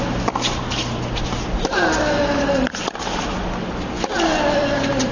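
Tennis rally on a hard court: racquets striking the ball about every second or so, and twice a player grunts on his own shot, a vocal sound that falls in pitch.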